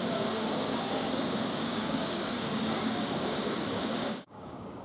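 Steam hissing steadily from a standing LMS Stanier Class 5 4-6-0 steam locomotive, loud and high-pitched; it cuts off abruptly about four and a half seconds in, leaving a much quieter background.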